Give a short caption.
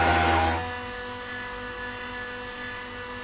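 CNC router spindle whining steadily at about 14,000 RPM, with loud bursts of cutting noise as a ripping cutter ploughs full depth through 18 mm plywood.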